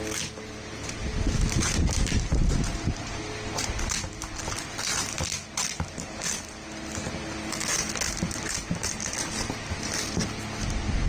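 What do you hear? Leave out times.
Crinkling and crackling of a plastic courier bag being pulled and torn off a cardboard box, in quick sharp crackles.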